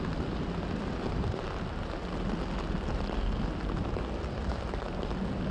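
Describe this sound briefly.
Rain falling on an umbrella held just above the microphone, scattered drops ticking on the fabric over a steady low rumble.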